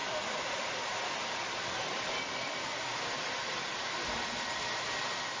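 Steady rush of cooling fans in a rack of servers and storage arrays, heard close at the back where the exhaust air blows out, with a faint whine running through it. It swells up in the first moment and then holds steady.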